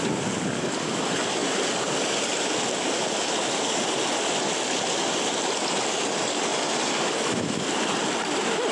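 River rapids rushing steadily, whitewater churning close around the boat, with one brief dip near the end.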